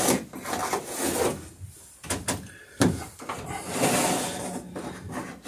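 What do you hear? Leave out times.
A pencil held flat on the wooden bottom planking, scraping along as it scribes the curve of the boat's bottom onto the side of a wooden centerboard box, with hands rubbing on the wood and a few light knocks. The scraping comes in short, uneven strokes.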